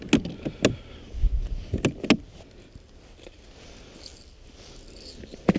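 Fishing gear being handled: several sharp knocks and clatters of a rod and hard plastic in the first two and a half seconds, then quieter rustling and light rattling of lures in a plastic tackle box, and one sharp snap near the end.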